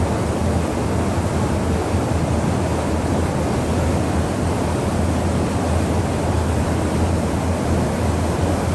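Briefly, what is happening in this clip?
Steady in-flight noise inside a tanker aircraft's boom operator station during air-to-air refuelling: a rushing hiss of airflow and engines over a low, steady drone.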